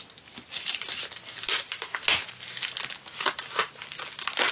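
Plastic shrink-wrap being torn and crinkled off a new book: irregular crackling with a few sharp louder snaps, about one and a half seconds in and again near the end.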